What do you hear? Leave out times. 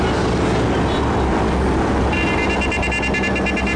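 Steady road traffic noise from a highway.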